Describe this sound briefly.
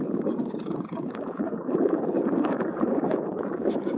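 A flock of sandhill cranes calling: many overlapping rolling, rattling calls.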